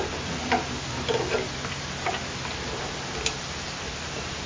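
A few faint, scattered clicks of pliers and small metal parts of a SPAS-12 shotgun's gas valve assembly being worked into place.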